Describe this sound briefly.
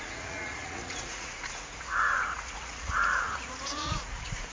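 Animal calls: one long call on a slowly rising pitch.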